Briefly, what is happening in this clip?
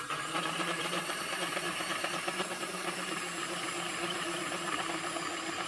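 Cordless drill driving a 3-inch hole saw through a metal plate: a loud, steady cutting noise with several held tones.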